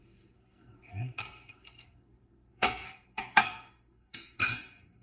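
Metal kitchen tongs clinking and scraping against a glass baking dish and a plate while lifting marinated pork ribs out, a string of sharp clinks roughly a second apart, loudest in the second half.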